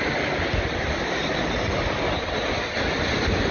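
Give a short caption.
Small waves breaking and washing up a sandy beach, under a steady low rumble of wind on the microphone.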